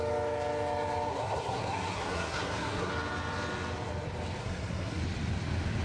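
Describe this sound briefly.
Diesel freight locomotive's multi-note air horn sounding the grade-crossing signal, two long blasts, a short one and a final long one, over the steady rumble of the train.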